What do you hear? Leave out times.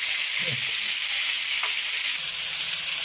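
Whole chenkalava fish shallow-frying in oil on a tawa.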